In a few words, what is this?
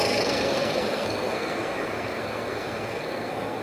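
wind and traffic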